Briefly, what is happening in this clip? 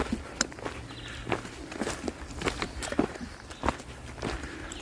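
Footsteps of a hiker walking along a dirt forest trail at a steady pace, with many short, irregular crunches and clicks.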